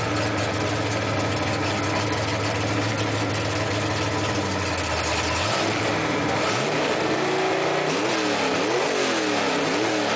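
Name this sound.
vehicle engine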